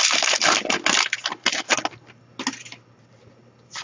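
Wrapper of an Upper Deck Artifacts hockey card pack crinkling as it is torn open, in dense crackling for about the first two seconds. Then a few scattered soft clicks as the cards are handled and flipped through.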